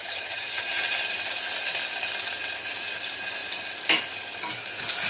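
Hot oil sizzling steadily in a pressure cooker pot as mustard seeds, curry leaves, chopped garlic and grated ginger fry for a tempering (phodni), with a single sharp click about three and a half seconds in.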